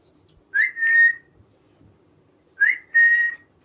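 A person whistling twice to call a puppy, each whistle a quick upward slide into a short held note.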